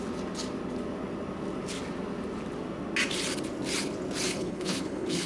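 Blacksmith's wire brush scrubbing scale off a red-hot twisted square steel bar held in a vise. A few light strokes come first, then steady back-and-forth scraping from about two and a half seconds in, at roughly three strokes a second, over a steady low hum.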